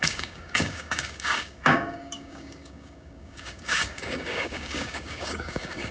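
A few light knocks and handling noises, then one sharp clank about one and a half seconds in that rings on for a second or so, like metal struck while working on the vehicle. Rustling and handling noise follow.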